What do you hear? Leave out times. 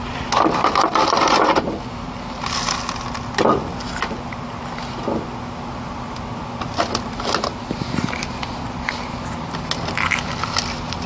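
Handling noise from a corroded, moldy 2-inch quad videotape reel and its plastic case: clicks, knocks and rattling of loose debris as gloved hands move and lift the reel.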